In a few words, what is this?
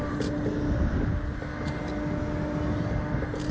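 wind noise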